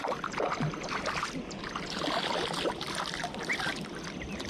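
Irregular light splashing and small clicks at the water's surface, typical of a bass just hooked on a surface lure being played in.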